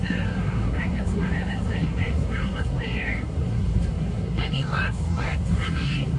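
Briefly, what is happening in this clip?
Engine and road noise inside the cab of a moving box truck: a steady low drone, with a person's voice over it at times.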